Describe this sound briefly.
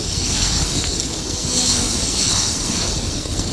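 Wind buffeting the microphone of a bicycle-mounted camera over tyre and road noise while riding, with many small rattles and clicks.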